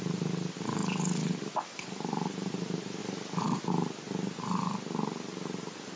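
Orange tabby cat purring faintly, a steady low rumble.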